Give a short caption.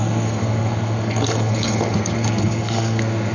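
Water poured from a small scoop into a steel bowl of thick wheat-flour batter to thin it, over a steady low hum.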